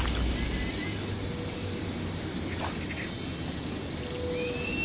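Marsh ambience: a steady, high-pitched insect drone of the cricket kind, with a couple of faint short whistled notes and a single soft click about halfway through.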